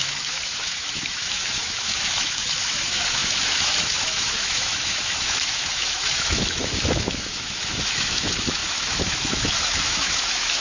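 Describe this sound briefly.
Tiered fountain splashing: water spills steadily from the upper basin onto the lower one in an even hiss. A few brief low rumbles stand out.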